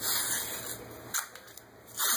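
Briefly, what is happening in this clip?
White athletic tape being pulled off the roll and laid around an ankle: several short rasping peels of adhesive tape, with hands rubbing the tape down in between.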